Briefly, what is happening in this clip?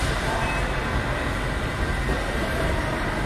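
Steady low rumble and hiss of the ambience in an indoor shopping-mall atrium.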